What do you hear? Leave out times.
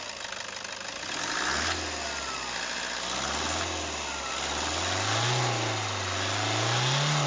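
Toyota Hilux 2KD-FTV 2.5-litre four-cylinder turbo diesel started: a short beep and a few faint clicks.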